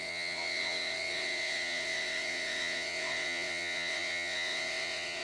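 Benchtop bandsaw running and cutting through a laminated wood block: a steady whine with the hiss of the blade in the wood.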